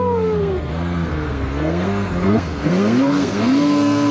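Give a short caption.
Ski-Doo snowmobile's two-stroke engine revved hard while the sled ploughs through deep powder, its pitch swinging up and down again and again with the throttle and held high for stretches.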